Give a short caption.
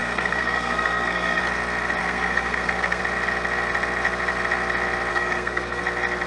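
Tchibo bean-to-cup coffee machine running as it brews into a mug: a steady mechanical hum with a high whine.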